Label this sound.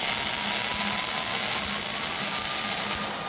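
welding arc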